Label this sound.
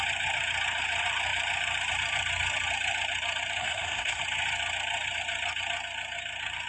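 tractor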